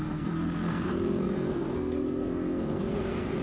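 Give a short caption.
Motorcycle engine under way, its pitch climbing and dropping again and again as the rider accelerates, shifts and backs off.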